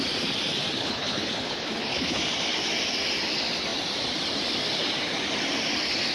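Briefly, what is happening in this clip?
Steady rushing noise of city road traffic on a snowy street.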